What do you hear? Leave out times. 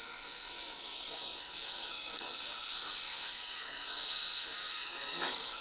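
Small electric motor of a Lego model helicopter running steadily with a high-pitched whine and hiss.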